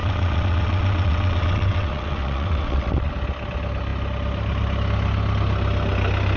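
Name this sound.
backhoe engine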